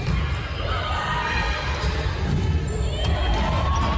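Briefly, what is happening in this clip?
Indoor volleyball play in a large gym: sharp knocks of the ball being hit and bouncing on the court, with short squeaks that rise and fall, echoing in the hall.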